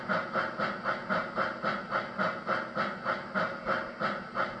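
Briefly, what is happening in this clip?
MTH Protosound 3 steam sounds from a large-scale Hudson locomotive, chuffing in time with the wheels as it slows from high speed to a stop on rollers.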